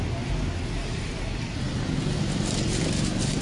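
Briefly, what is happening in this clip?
Fish balls and squid balls crackling in a wide pan of hot oil.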